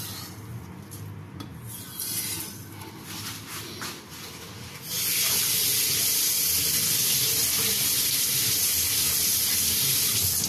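Water running from a tap into a sink in a steady stream for about five seconds, starting about five seconds in and cutting off abruptly near the end.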